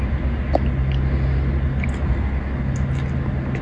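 Steady low hum of distant ambience, with scattered faint clicks and ticks and one brief short tone about three-quarters of a second in.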